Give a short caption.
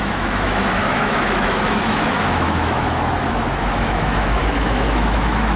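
Road traffic: a motor vehicle passes along the street.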